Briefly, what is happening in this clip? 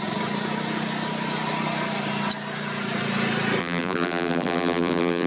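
Background vehicle noise.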